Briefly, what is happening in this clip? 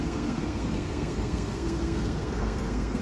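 A steady low rumble with a faint hum, like a vehicle engine running nearby.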